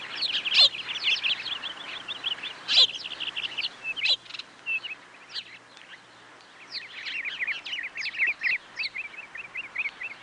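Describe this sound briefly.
Birds chirping and twittering, many short quick calls overlapping.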